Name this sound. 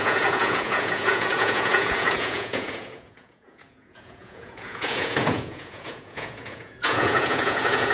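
wire mesh machine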